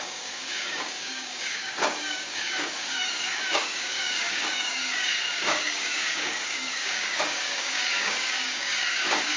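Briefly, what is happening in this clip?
LEGO Mindstorms electric motors whirring with a wavering whine as the clock's seven-segment flaps rotate to change the digits.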